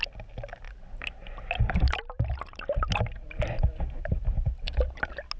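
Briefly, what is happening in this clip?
Water sloshing and gurgling, with many irregular knocks and pops, as a striped bass is let go over the side of a boat, heard through an action camera's microphone held under the water surface.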